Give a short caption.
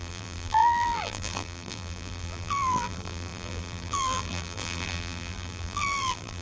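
Munchkin kitten mewing over and over.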